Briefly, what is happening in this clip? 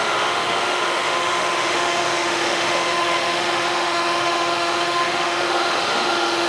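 Festool plunge router running at steady high speed with a constant whine while its one-inch spiral bit surfaces a board in a flattening pass, with dust-extractor suction through the hose.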